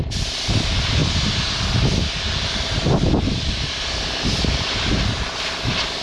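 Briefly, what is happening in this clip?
Compressed-air paint spray gun with a paint cup, hissing steadily as it sprays, with a low rumble underneath.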